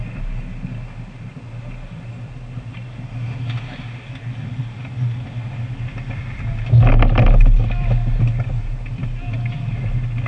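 Ice hockey play at the net: a loud burst of stick, skate and puck clatter about six and a half seconds in, lasting about a second, over a steady low hum.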